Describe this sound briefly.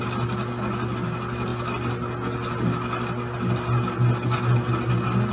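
A handful of faint, sharp computer mouse clicks at uneven intervals over steady low electrical hum and room tone.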